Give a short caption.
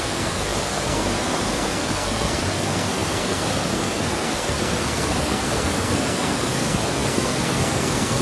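Rushing water of a waterfall and its rapids, a steady even rush of white water.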